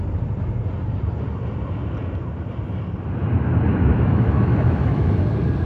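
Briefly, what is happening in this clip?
Wind buffeting the microphone.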